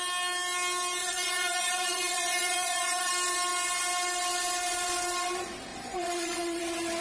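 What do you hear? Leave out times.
Freight train locomotive's horn sounding one long, loud, steady blast as the train approaches and runs through the station.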